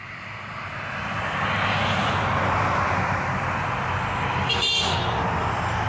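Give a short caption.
A road vehicle passing.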